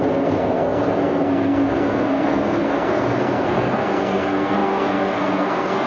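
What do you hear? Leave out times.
Engines of several dirt-track race trucks running at speed around the oval: a loud, continuous blend of engine tones that drift slightly up and down in pitch.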